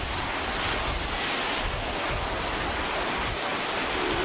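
Heavy ocean surf breaking and washing over rocks, a steady rushing roar with a pulsing low rumble, with wind buffeting the microphone.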